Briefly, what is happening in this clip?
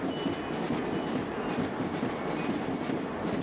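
Parade percussion: drums played in a fast, loud, unbroken rattle.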